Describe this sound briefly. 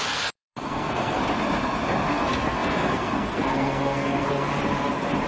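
Wet-road city traffic noise.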